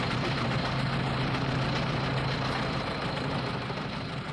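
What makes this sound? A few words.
car engine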